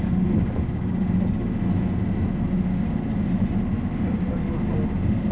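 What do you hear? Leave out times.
A JR West 103 series electric train running, a loud, steady low rumble with a faint thin high tone over it.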